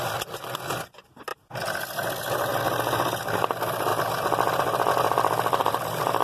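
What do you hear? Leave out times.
Scroll saw running with its blade rapidly reciprocating as it cuts through wood.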